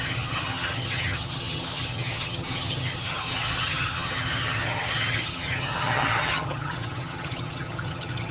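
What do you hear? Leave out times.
Water running from a salon shampoo-bowl sprayer onto wet hair and splashing into the basin as the hair is rinsed.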